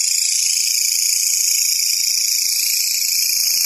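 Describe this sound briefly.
Grasshoppers stridulating: a continuous, steady, high-pitched buzzing trill with no breaks.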